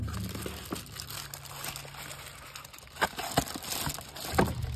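Crinkling and rustling of a filter's cardboard-and-plastic packaging being handled, with several sharp knocks in the last two seconds and a low steady rumble underneath.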